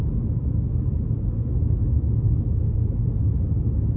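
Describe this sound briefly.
Car driving on a wet highway, heard from inside the cabin: a steady low rumble of engine and road noise.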